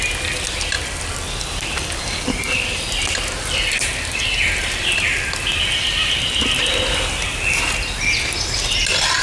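A plastic spoon scraping and tapping faintly against a stainless steel camp pot as scrambled eggs are scooped out, with one sharper tap near the middle.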